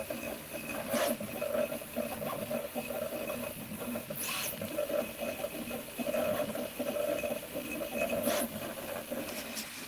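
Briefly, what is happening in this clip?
Prusa i3 MK3S+ 3D printer at work on a first layer: its stepper motors whine in steady, shifting tones as the print head moves.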